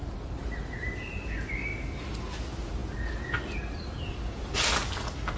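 Small birds chirping in short, separate calls over steady background noise, with a sharp click about three and a half seconds in and a brief rush of noise just after four and a half seconds in, the loudest sound.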